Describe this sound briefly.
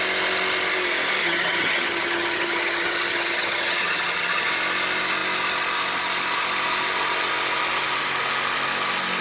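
Corded Ridgid jigsaw running steadily at full speed, its blade cutting through a wooden panel with a continuous high whine.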